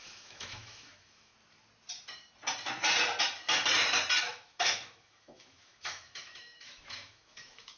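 Metal cutlery and dishes clattering, a busy run of clinks and knocks loudest about three to five seconds in, then a few lighter clinks.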